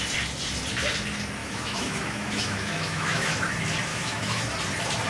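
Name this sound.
bathtub tap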